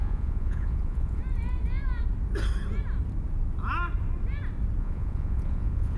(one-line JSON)
{"title": "Huangpu River, Shanghai - On the Bank of the river", "date": "2013-11-29 13:24:00", "description": "Sitting on the Bank of the river, The cleaning staff is the rest of the conversation sound, The river running through many ships, Binaural recording, Zoom H6+ Soundman OKM II", "latitude": "31.20", "longitude": "121.49", "altitude": "8", "timezone": "Asia/Shanghai"}